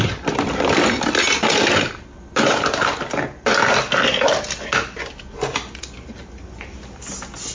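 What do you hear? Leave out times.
Plastic and nylon kitchen utensils and clips clatter and rattle against each other and the drawer bottom as they are lifted out of a kitchen drawer by the handful.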